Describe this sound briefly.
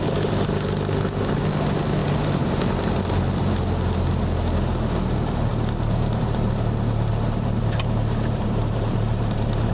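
Single-engine Cessna's piston engine and propeller running at low power while the plane rolls on the ground, heard from inside the cabin as a steady drone. Its pitch steps up or down a few times as the throttle is moved.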